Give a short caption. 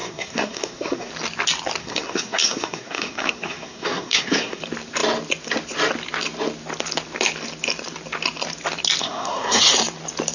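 Close-miked eating sounds of creamy fettuccine: wet chewing and mouth clicks.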